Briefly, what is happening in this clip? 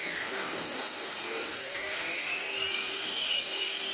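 CNC lathe turning and grooving a C45 carbon-steel (1.0503) workpiece.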